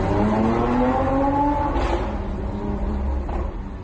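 Supercar engine heard from inside the cabin, accelerating with its note rising for about two seconds, then dropping at a gear change and running on at a lower pitch.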